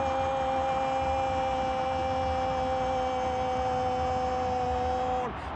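Football commentator's long goal cry, a single drawn-out 'Goool' held on one steady pitch, over steady stadium crowd noise. The cry falls away about five seconds in.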